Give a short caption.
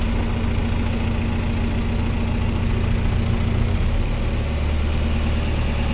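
Farm tractor's diesel engine running steadily while driving a mounted crop sprayer across a field.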